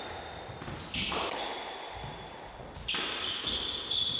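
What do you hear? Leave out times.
Squash rally.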